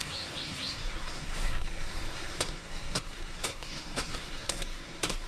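A few short bird chirps over a steady low hum, then a run of sharp cracks or knocks about half a second apart.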